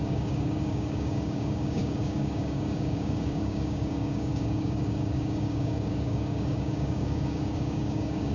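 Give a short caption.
A fishing boat's engine running steadily, an even drone that holds the same speed throughout.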